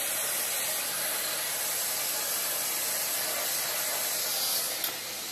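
Henry cylinder vacuum cleaner running steadily, a continuous hiss of the motor and suction airflow. A single sharp click about four and a half seconds in.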